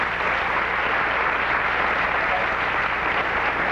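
Audience applauding steadily for a pageant finalist who has just been announced.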